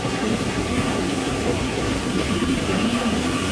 Medellin Metro Busy Frequent Walla AmbiX
Ambience and walla from a Medellin's metro station with frequent trains passing by AmbiX Recorded with Zoom H3-VR.
Busy-Subway, Walla, Ambience, Crowd, Metro, Waiting-Subway